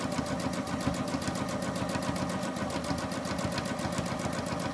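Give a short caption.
Janome 6500 sewing machine stitching at a steady speed without stopping, free-motion quilting with the feed dogs dropped while the fabric is guided by hand.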